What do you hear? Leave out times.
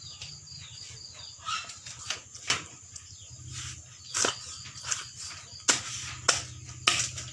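Heavy cleaver chopping raw chicken on a thick wooden chopping board: irregular sharp chops, some hit much harder than others. Insects chirp steadily in the background.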